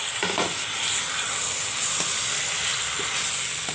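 Potatoes, fenugreek leaves and freshly added chopped tomatoes sizzling steadily in hot oil in a steel kadhai. A spatula clicks against the pan a couple of times about half a second in as the stirring begins, with fainter taps later.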